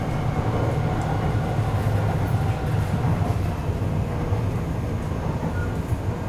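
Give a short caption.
Taipei Metro C381 train heard from inside the passenger car while running between stations: a steady low rumble of wheels on rail and running gear.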